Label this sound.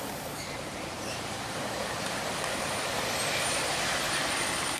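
train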